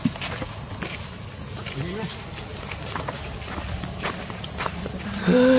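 Steady high-pitched insect drone, with scattered faint ticks and rustles. A brief voice sounds about two seconds in, and a louder one comes near the end.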